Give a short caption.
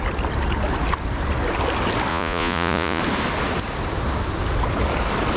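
Small ocean waves washing and swirling over shallow sand, heard from a camera held right at the waterline, with wind rumbling on the microphone.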